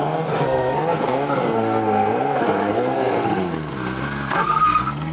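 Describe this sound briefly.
BMW S1000RR sport bike's inline-four engine revving up and down over and over during stunt riding, with long stretches of steady tyre squeal on the tarmac.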